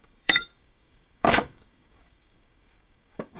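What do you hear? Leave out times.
Steel tubes of a motorcycle front fork handled and pulled apart on a wooden bench: scattered knocks and clinks, one with a short metallic ring.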